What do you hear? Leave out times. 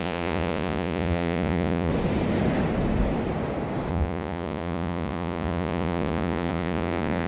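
Ocean waves breaking on a pebble beach, a continuous surf wash that swells and eases several times, with a few brief sharper splashes.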